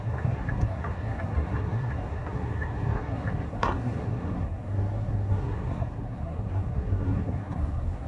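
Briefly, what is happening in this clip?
Cabin noise of a Hyundai Palisade on the move: a steady low rumble of tyres and drivetrain.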